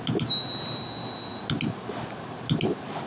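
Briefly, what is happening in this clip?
Computer mouse clicking, faint against near silence.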